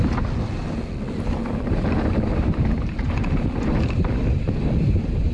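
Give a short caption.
Mountain bike riding fast down a rough dirt and stone track: continuous tyre rumble and rattling knocks from the bike over the bumps, mixed with wind buffeting the handlebar camera's microphone.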